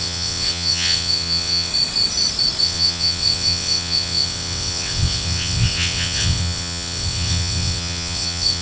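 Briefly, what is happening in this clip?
Insects singing: a steady high-pitched shrill.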